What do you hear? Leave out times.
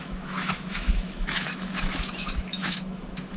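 Tent fabric rustling and light metal clinking of tent poles or pegs as the tent is handled, in short irregular bursts, with a steady low hum underneath.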